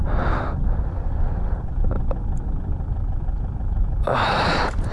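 Wind buffeting the action camera's microphone: a steady low rumble, with brief louder rushes of noise just after the start and again about four seconds in.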